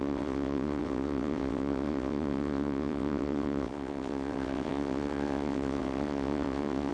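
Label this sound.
diesel locomotive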